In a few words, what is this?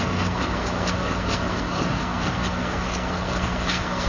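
paintbrush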